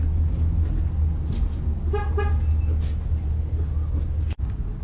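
A car horn gives two quick toots about halfway through, over the steady low rumble of a running vehicle engine.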